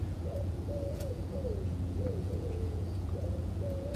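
A dove cooing over and over, a string of low wavering notes, over a steady low hum.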